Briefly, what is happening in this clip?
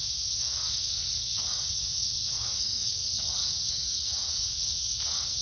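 Chorus of cicadas making a steady, high-pitched drone.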